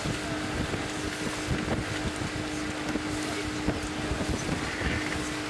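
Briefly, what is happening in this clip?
Boat motor running steadily with a constant hum, with wind buffeting the microphone.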